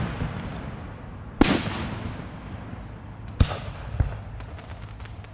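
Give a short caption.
Aerial fireworks shells bursting close by.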